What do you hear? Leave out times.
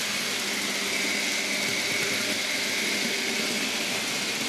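N gauge model trains running on the layout: a steady rattle of small wheels on track.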